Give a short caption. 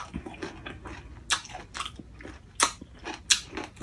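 A person chewing crispy deep-fried pork leg (crispy pata) close to the microphone: a steady run of sharp, irregular crunches, some much louder than others.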